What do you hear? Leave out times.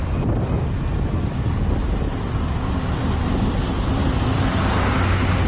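Steady wind buffeting on the microphone over the engine and tyre noise of a vehicle driving along a dusty unpaved road.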